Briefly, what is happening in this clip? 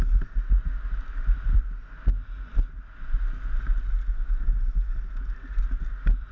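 Wind buffeting on a GoPro camera during a fast downhill mountain-bike descent, a continuous gusty rumble that rises and falls with speed. Tyres rumble over dirt and gravel, and the Giant Glory downhill bike knocks and rattles over the bumps of the trail.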